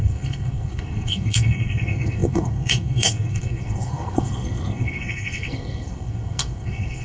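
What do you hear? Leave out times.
Kershaw 2032 Esteem double-detent slipjoint blade snapping into its detents as it is opened and closed: a series of about ten sharp metallic clicks at irregular intervals.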